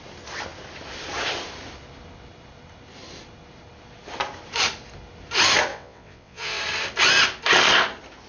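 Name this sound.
cordless drill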